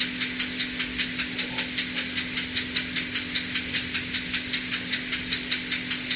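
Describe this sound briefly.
N-scale model locomotive's sound decoder playing its tachograph (speed recorder) sound through the model's tiny speaker.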